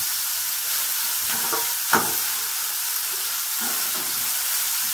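Shredded cabbage and carrot sizzling as they are stir-fried in a non-stick wok, a metal spatula scraping and tossing them in strokes every second or so, with one sharper clack of the spatula on the pan about two seconds in.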